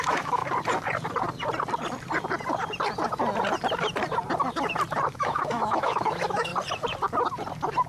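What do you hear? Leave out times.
A flock of chickens clucking continuously as they feed, with many small clicks of beaks pecking at grain in a trough and a few louder, sharper calls scattered through.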